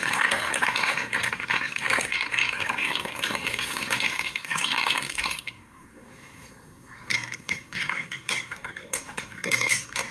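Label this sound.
pouring and stirring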